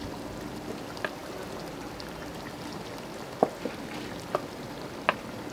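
Pot of tomato stew simmering: a soft, steady bubbling hiss, with a few sharp pops scattered through it.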